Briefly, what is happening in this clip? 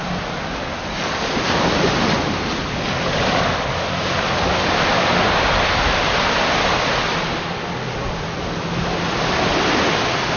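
Small surf washing onto the shore in repeated swells, mixed with wind buffeting the microphone.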